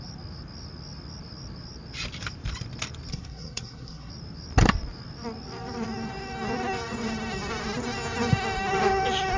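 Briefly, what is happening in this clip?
A mosquito's high, steady whine, wavering slightly.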